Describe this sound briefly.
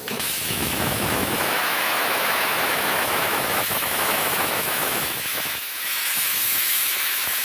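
Multipro Cut 120 air plasma cutter cutting through 1 cm steel plate: the arc and compressed air make a loud, steady hiss.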